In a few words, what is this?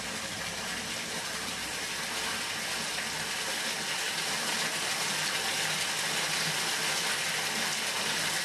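bathtub water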